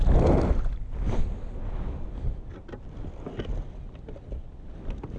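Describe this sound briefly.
A just-caught crappie being handled and slid into a crinkly clear plastic sleeve.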